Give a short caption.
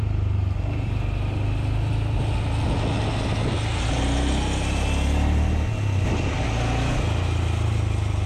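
Small motorcycle engine under way, revving up and easing off repeatedly as it rides, with wind rushing over the microphone.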